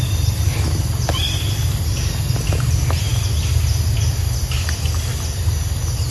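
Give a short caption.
Steady low rumble with a pig-tailed macaque chewing mango close by.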